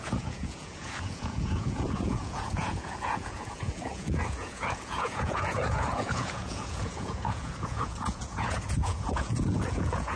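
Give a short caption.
American Bully dogs play-wrestling on grass.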